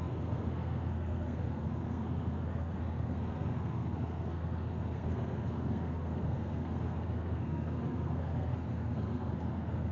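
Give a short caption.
Car driving through a road tunnel, heard from inside the cabin: a steady low rumble of tyres and engine.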